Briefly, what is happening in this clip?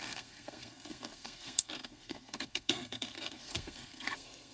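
Plastic center console trim of a Toyota RAV4 being pried and pulled loose with a plastic trim removal tool: scattered sharp clicks and snaps as clips let go, with scraping and rubbing of plastic in between.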